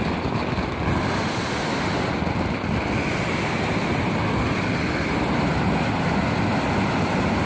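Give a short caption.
Pyrotechnics burning in a metal-frame cage, throwing sparks and smoke: a loud, steady rushing roar that keeps up without a break.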